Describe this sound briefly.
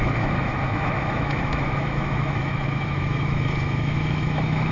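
Four-wheeler (ATV) engine running steadily while riding along a dirt trail, heard from the rider's seat as a constant low engine drone.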